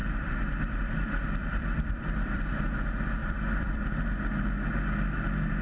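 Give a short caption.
Ford Mustang cruising at highway speed, heard from inside the cabin: a steady engine drone mixed with road and wind noise.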